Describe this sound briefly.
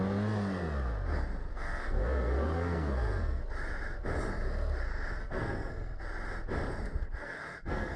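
BMW F650GS motorcycle engine revved hard again and again, the pitch climbing and falling with each blip of the throttle.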